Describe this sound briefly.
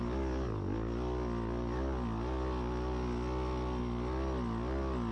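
An off-road vehicle engine running loud and close, its pitch steady with small wavers.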